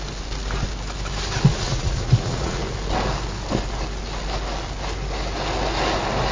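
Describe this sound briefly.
Large foam car sponge soaked in Dettol suds being squeezed and kneaded by rubber-gloved hands.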